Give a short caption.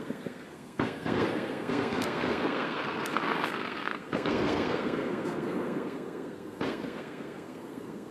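Fireworks display.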